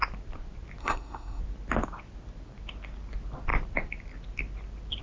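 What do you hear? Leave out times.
Cat crunching dry kibble from a bowl, close up.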